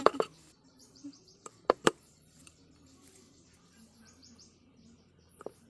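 Knife blade knocking and cutting through thin bamboo splints on a wooden board: a few taps in the first half-second, a quick double knock about one and a half seconds in, and one more near the end. Small birds chirp faintly in between.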